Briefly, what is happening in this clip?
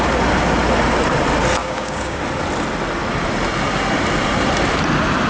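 Steady rumble of idling fire engines' diesel engines mixed with street noise.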